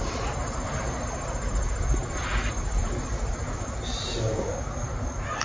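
Insects trilling steadily at a high pitch, over a low rumble of wind on the microphone.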